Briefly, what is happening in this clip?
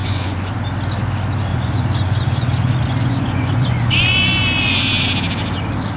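Lambs bleating.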